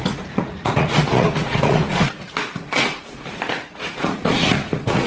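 A pocket knife slicing through the packing tape on a cardboard box, then the cardboard flaps torn and pulled open, in a run of irregular scraping and ripping strokes.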